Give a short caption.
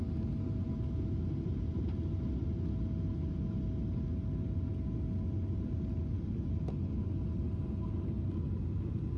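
Steady low rumble of engines and airflow inside the cabin of a Boeing 777-300 on approach, heard at a window seat over the wing.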